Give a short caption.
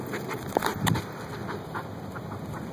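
A dog sniffing and moving through grass while searching for a small article: faint short rustles and clicks throughout.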